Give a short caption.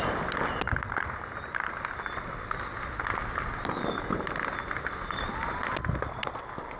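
Aerial fireworks bursting: a steady run of sharp pops and bangs at irregular intervals.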